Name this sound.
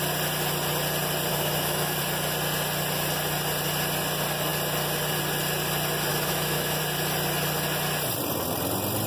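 lawn mower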